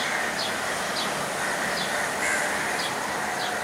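Crows cawing now and then, with a steady run of short high chirps, about two a second, over an even background noise.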